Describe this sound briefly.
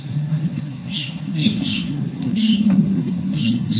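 Small birds chirping in short, irregular calls over a steady low rumble, heard from an old home-video soundtrack played through a TV's speaker.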